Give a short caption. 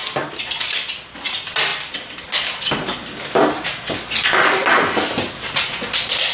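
Quick irregular clicks and scrapes of a folding knife's built-in quarter-inch hex driver working a screw on a pistol's grip, with the pistol knocked and handled on the table.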